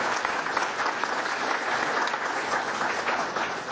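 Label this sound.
applause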